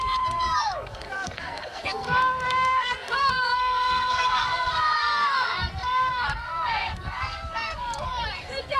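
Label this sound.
shouting voices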